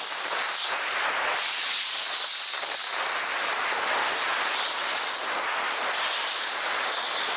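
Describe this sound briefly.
Steady rush of wind and road noise from riding a bicycle at speed along a bike path.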